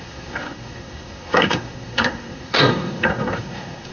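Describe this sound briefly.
Steel log clamp on a portable band sawmill being worked by hand: a string of sharp metal clanks and rattles, some ringing briefly.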